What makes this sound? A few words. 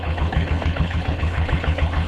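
motorcycle engine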